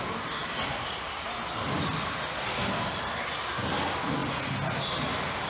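Electric RC buggies' motors whining on the track, the pitch rising again and again as they speed up, over intermittent low rumbling.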